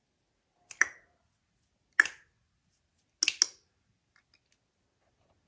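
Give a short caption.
Sharp clicks and snaps made off camera to catch a puppy's attention.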